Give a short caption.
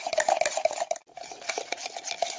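Rapid clinking of a utensil beating instant coffee, sugar and hot water in a mug to whip dalgona coffee foam, with the mug ringing at each stroke.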